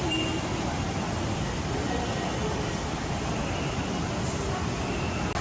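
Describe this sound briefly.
City street traffic, with one vehicle's engine rising in pitch as it accelerates past.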